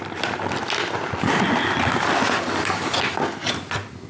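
Cardboard box and clear plastic pastry tray rustling and crinkling, with irregular small clicks, as the tray is slid out of the box. It quietens near the end.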